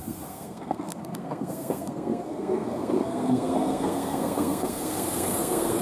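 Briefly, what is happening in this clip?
Tobu 30000 series electric train pulling away.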